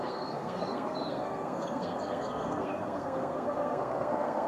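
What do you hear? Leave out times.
Long double-stack intermodal freight train rolling away on the rails, a steady rumble of steel wheels on track. Small birds chirp on and off over it.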